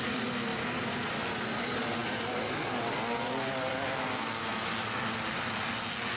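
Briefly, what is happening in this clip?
A large field of off-road motorcycles launching together from a race start, many engines revving hard with pitches rising and falling over one another.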